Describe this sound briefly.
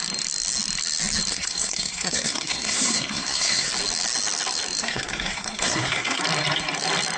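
Fishing reel being cranked.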